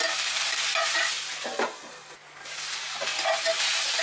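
Ivy gourd strips and chopped onions sizzling in a hot pan while they are stirred, with several sharp scrapes and knocks of the stirring utensil against the pan. The sizzle eases off briefly around the middle.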